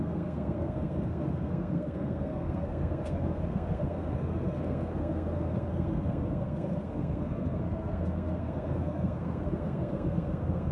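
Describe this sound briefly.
Steady in-flight cabin drone of a Boeing 737-700, its CFM56-7B engines and the airflow over the fuselage heard from a window seat over the wing. The noise is low and even, with no changes in pitch or level.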